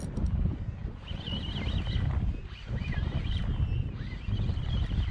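Strong wind buffeting the microphone, a loud, steady low rumble, while a hooked bluefish is fought on a spinning rod. Faint, wavering high-pitched sounds come through twice, about one and a half seconds in and again about four and a half seconds in.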